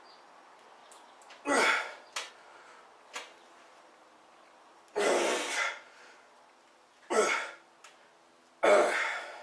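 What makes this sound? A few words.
breathing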